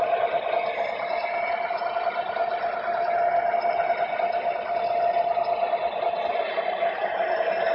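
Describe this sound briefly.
O gauge model diesel switcher running slowly with its train: a steady drone with one strong held tone, the locomotive's engine sound and running gear along the track.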